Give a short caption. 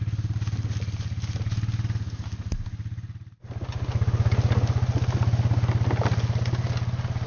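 An off-road vehicle's engine idling steadily, with brush and twigs crackling underfoot.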